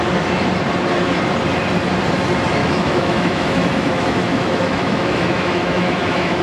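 Freight train's auto-rack cars rolling past: a steady rumble and rattle of steel wheels on the rails.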